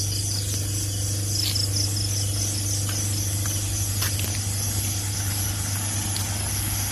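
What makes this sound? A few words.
cricket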